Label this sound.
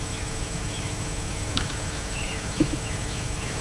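ambient noise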